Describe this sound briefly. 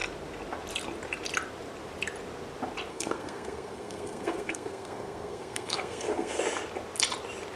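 Close-miked chewing of raw salmon slices dipped in a grainy chili seafood sauce: wet mouth sounds with many sharp, irregular smacks and clicks.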